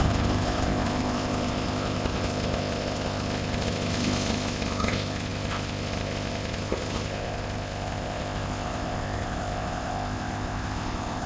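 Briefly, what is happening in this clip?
Small engine running steadily at a constant speed, its note shifting slightly a few times, with several brief sharp knocks over it.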